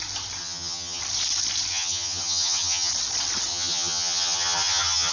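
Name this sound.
frying food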